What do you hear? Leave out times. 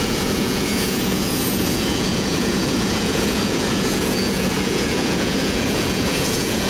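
Long CSX freight train of hoppers, tank car and autorack cars rolling steadily past: a constant rumble of wheels on rail, with thin high-pitched wheel squeals coming and going.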